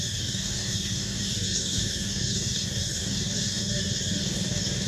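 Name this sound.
vehicle engine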